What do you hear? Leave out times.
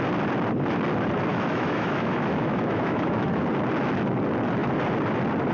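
Loud, steady wind rush on the microphone of a phone carried on a moving motorcycle, with the motorcycle engines running beneath it.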